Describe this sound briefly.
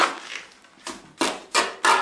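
Natural stone floor slabs being handled and set: irregular knocks, clinks and scrapes of stone on stone and on the mortar bed.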